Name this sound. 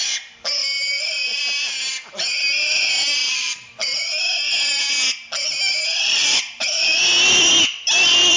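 pig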